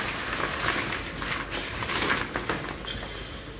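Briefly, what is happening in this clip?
An AC servicing cover sheet rustles as it is handled and fitted around a split air conditioner's indoor unit.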